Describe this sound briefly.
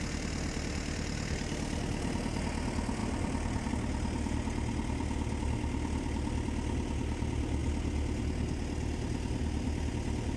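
A fishing boat's engine running steadily, a low even drone that does not change.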